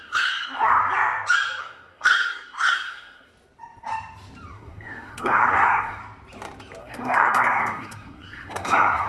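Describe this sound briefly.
Small chihuahua barking and yipping excitedly in quick runs of short, high calls, again and again with brief pauses.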